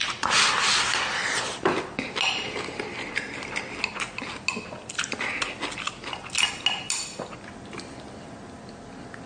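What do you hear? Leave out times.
Close-miked eating: chewing mouthfuls of rice and braised beef rib, with chopsticks clicking and scraping against a ceramic rice bowl in many short sharp ticks.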